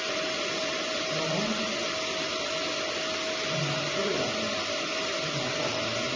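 Steady blower-like noise with one constant mid-pitched tone, from a running CO2 laser marking machine and its fans.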